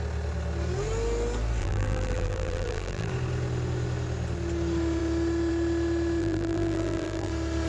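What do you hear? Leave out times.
Skid-steer loader's diesel engine running, heard from inside the cab, its pitch rising and falling again and again as the machine is driven.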